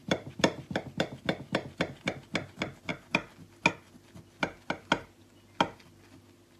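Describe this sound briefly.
Serrated bread knife sawing through stacked buttered filo sheets layered with crushed nuts, each back-and-forth stroke giving a crisp crackle.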